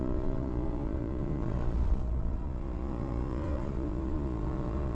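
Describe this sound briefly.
BMW race car engine heard from inside the cabin on a track lap, revving up and dropping back again and again as the driver shifts through the gears, over steady road noise.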